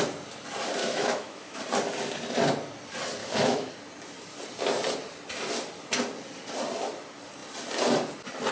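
Hairbrush strokes: a paddle brush pulled through long hair over and over, a soft rasping swish about once a second.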